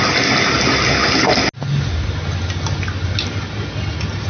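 Pot of beef meatball curry simmering with faint bubbling. It cuts off suddenly about one and a half seconds in, leaving quiet room tone with a few small clicks.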